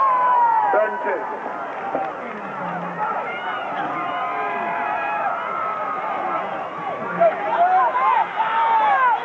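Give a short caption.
High school football crowd.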